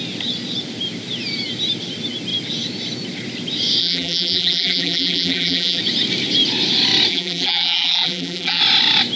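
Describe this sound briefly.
Small wild birds chirping and twittering over low, steady background noise.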